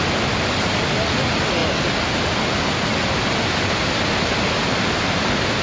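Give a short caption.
Cumberland Falls, a wide river waterfall, pouring over its ledge: a steady, even rush of falling water that does not change.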